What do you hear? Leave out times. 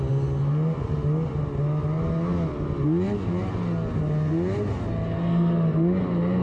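Snowmobile engine running hard while riding through powder, its pitch rising and falling continually as the throttle is worked.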